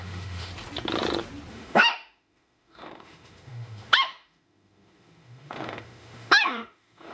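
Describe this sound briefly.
A small fluffy white dog barking several short barks in play.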